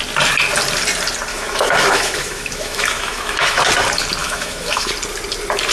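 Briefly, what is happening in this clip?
A wooden spoon folding thick, tomato-sauced stew with egg noodles and vegetables in a pot: wet squelching and stirring, with irregular sharp clicks as the spoon knocks the pot.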